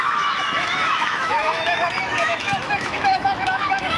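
Several high-pitched young voices shouting and calling out at once on a football pitch, overlapping with a general hubbub of players and onlookers.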